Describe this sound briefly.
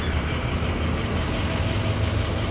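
Truck engine idling steadily, a constant low hum.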